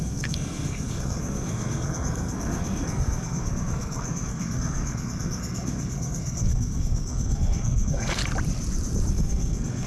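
Wind rumbling on the microphone over rippling water, gusting stronger about six and a half seconds in, with one sharp click or knock near the end. A faint steady high buzz runs underneath.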